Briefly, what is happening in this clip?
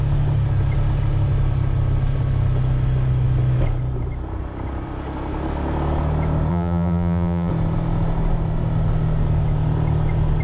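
Motorbike engine running while riding along.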